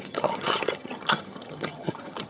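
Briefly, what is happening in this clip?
Close-miked eating sounds: chewing with many short wet clicks and smacks.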